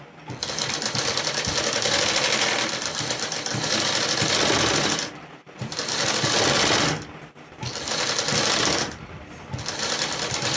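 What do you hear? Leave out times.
Sewing machine stitching fabric in a series of short runs, stopping briefly between them as the cloth is turned around the neckline corners.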